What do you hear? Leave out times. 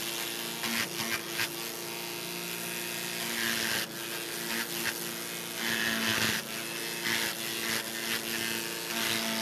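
Cub Cadet CS 3310 gas chipper shredder's engine running steadily under load, with irregular bursts of crackling and grinding as yard waste is fed in and shredded.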